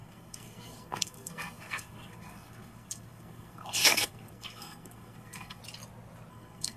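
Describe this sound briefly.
Close-miked mukbang eating sounds: wet chewing, smacking and sucking as gelatinous ox-feet balbacua stew and rice are eaten by hand, made up of scattered small clicks.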